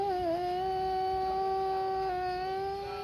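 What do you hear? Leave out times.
A man chanting the adhan.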